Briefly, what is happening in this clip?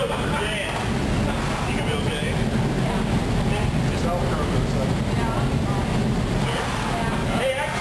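Indistinct talk among several people over a steady low background rumble; no gunshots.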